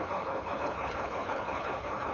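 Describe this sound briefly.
Large-scale model train cars rolling past on the track: a steady rolling rumble with fast wheel clicking that eases off a little as the train goes by.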